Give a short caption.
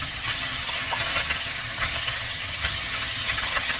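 Ham slices and a fried egg sizzling and crackling in a rectangular stainless-steel frying pan, with metal tongs clicking against the pan as the ham is turned.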